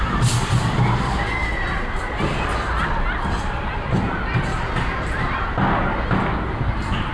Helmut-Schmidt-Allee, München, Deutschland - Freiham at Noon
A construction site in the immediate vicinity of the education campus at lunchtime in Freiham